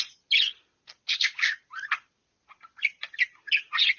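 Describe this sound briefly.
Budgerigar chirping in short bursts.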